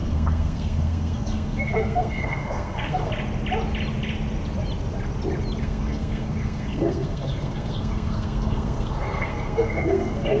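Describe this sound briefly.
Outdoor nature ambience.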